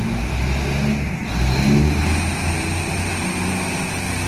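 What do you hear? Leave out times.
Diesel multiple-unit express train pulling out of the station.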